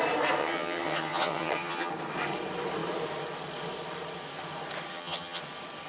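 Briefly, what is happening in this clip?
Thin plastic cups and a plastic bottle of pouring medium handled on a table while medium is poured into the paint cups.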